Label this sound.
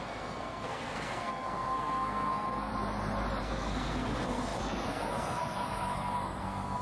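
truck engine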